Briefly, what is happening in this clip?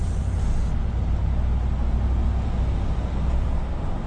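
Wind buffeting the microphone: a steady low rumble.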